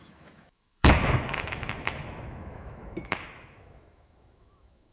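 Black-powder golf ball mortar firing: about a second in, one loud boom, followed by a few sharp crackling pops from the chopped crackle fuse in the charge as the blast's echo dies away over the next few seconds.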